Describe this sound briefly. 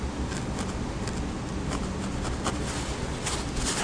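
Felting needle stabbing repeatedly into wool, sculpting a small needle-felted cat nose: soft, irregular scratchy pokes.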